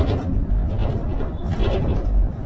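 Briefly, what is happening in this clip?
Town street ambience: a steady low rumble with scattered brief higher noises.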